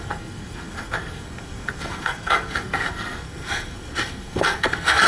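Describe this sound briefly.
Metal parts of a small pellet mill head being handled and fitted.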